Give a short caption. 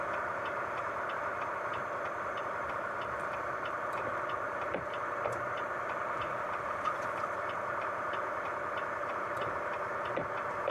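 A vehicle running with a steady hum.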